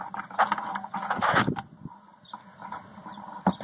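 A trapped mouse scrabbling and scratching on the plastic of a bucket: irregular scratchy taps, busiest in the first two seconds, then sparse and faint.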